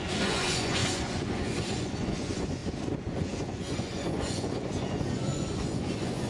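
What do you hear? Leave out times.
Narrow-gauge tourist train running under a steady rumble.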